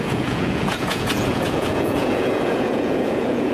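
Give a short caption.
SSR T-class diesel locomotives approaching.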